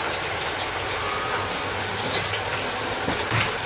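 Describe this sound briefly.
Pork neck steaks sizzling faintly on a charcoal kettle grill, with a few sharp clicks of a plastic spatula against a pan and the meat.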